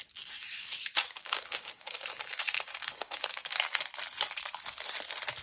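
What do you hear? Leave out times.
Crinkling of a foil trading-card booster wrapper being handled and torn open, with small clicks of cards being handled.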